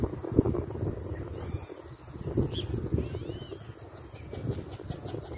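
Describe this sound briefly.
Steady high-pitched chorus of insects, with scattered short bird chirps over an irregular low rumble.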